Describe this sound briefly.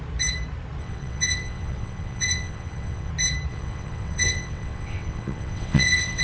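Walking-pad treadmill beeping as it is worked by its remote.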